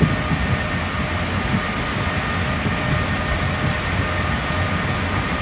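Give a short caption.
Class 465/1 Networker electric multiple unit heard from inside the carriage, cruising at about 69 mph: a steady high-pitched traction motor and gearbox whine over the low rumble of the wheels on the track, with a few short knocks.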